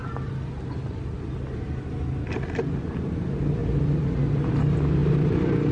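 Low engine rumble growing steadily louder, with a rising rushing noise near the end as a heavy vehicle draws close.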